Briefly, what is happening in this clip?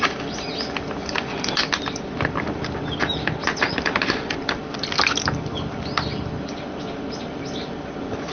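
Tapioca pearls and syrup squeezed from a plastic pouch, dripping and pouring into a metal mesh strainer, with a metal spoon clinking and scraping against the mesh. Scattered sharp clicks and knocks over a faint steady hum.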